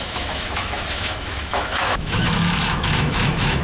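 A long steel roofing panel scraping and rattling as it is slid up onto the roof. A sharp click comes about two seconds in. Then a cordless DeWalt impact driver runs with a pulsing rattle, driving a screw into the metal roofing.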